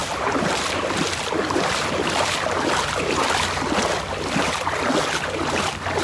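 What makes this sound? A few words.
footsteps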